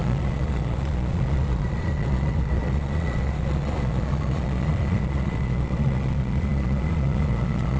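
Piper Cherokee 180's four-cylinder Lycoming O-360 engine and propeller running steadily, a constant low rumble with a thin, steady high tone above it.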